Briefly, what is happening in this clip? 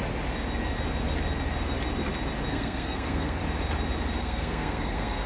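Diesel train idling at a station platform, a steady low rumble.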